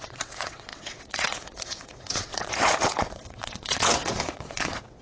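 Foil trading card pack wrapper being torn open and crinkled by hand: a run of crackles with three louder rips spread through.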